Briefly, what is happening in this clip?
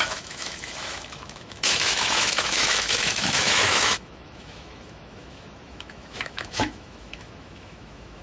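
Packaging being torn and crinkled in several short bursts, amid light clicks and clinks of dishes and utensils.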